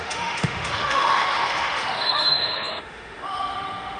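A volleyball hit once with a sharp smack, just over half a second in, among players' and spectators' voices in a large gym.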